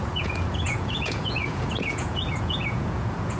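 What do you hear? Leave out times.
Small bird chirping.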